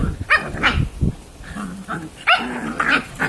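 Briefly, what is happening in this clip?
Two Cavalier King Charles Spaniels barking and growling at each other in rough play, with short sharp barks coming in quick clusters throughout.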